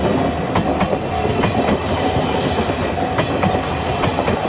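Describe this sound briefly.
C57 180 steam locomotive passing close by.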